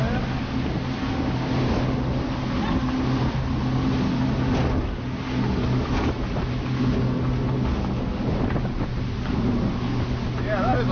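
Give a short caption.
Twin Mercury Verado 350 outboard engines running at speed while the boat is put through turns: a steady engine hum under rushing water from the hull and wake, with wind buffeting the microphone.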